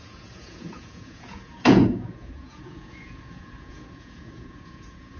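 A fridge's small freezer compartment door shut once: a single sharp knock about two seconds in. The rest is quiet room tone with a faint steady hum, and a few soft thumps near the end.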